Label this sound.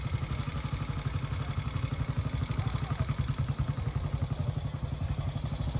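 engine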